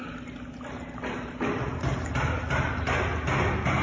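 Footsteps on rough ground, about two or three a second, starting about a second in and growing louder toward the end, over a steady low hum.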